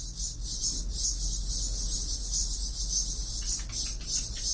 Hausrotschwanz nistet in der Isländische Straße
Der Hausrotschwanz nistet in Mauernischen und sogar auf Balkonen. Sein Ruf klingt rauh und abgehackt: Mancheiner hört ein Hik Tek Tek heraus.